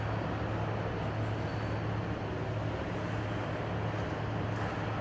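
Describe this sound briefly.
Steady low hum and hiss of an indoor ice rink's machinery and room noise.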